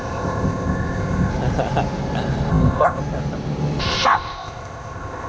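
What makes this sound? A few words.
dog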